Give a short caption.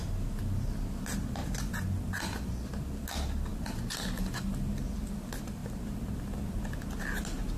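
Clear plastic wrapping crinkling and a small cardboard box being handled, with scattered irregular clicks and taps.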